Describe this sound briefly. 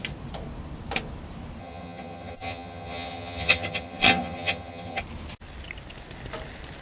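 Knife slicing red cabbage on a cutting board.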